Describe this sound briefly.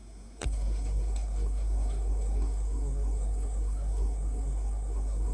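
Loud steady electrical hum with a row of even overtones and a thin high whine, picked up by a small microphone held up against a VFD clock's tubes and circuit.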